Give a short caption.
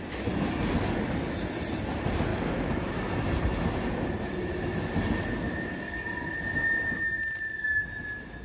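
Freight tank cars rolling past close by: a steady rumble of steel wheels on the rail.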